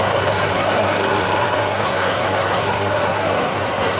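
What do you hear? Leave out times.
Milling machine running steadily while a spot drill cuts holes in a metal plate clamped in the vise.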